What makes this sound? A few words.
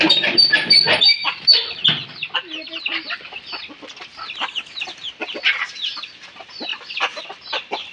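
chicken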